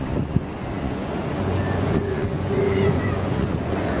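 Wind buffeting the microphone over open-air riverside city ambience, with a steady low hum coming in about one and a half seconds in.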